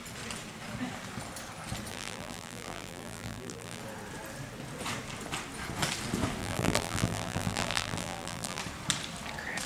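A horse's hoofbeats at a gallop on an arena's dirt floor, an irregular run of thuds that grows louder and busier in the second half.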